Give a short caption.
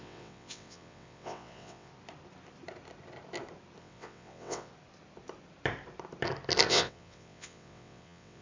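Light clicks, taps and short scrapes of small metal parts handled by hand, as metal cylinder sleeves are fitted into the bores of a miniature V8 engine block.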